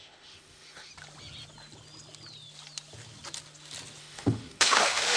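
Wetland field sounds: faint bird chirps and light clicks over a steady low hum, then a loud rush of noise lasting about a second near the end.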